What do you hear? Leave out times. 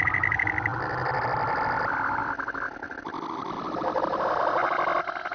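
Heavily effects-processed, distorted audio.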